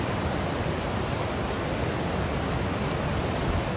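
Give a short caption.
Muddy rainwater runoff rushing and splashing down a rocky mountain gully: a loud, steady rush of water.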